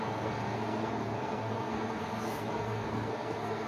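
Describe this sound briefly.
Pest-control fogging machine running with a loud, steady, unbroken drone while it fills the corridor with insecticide fog.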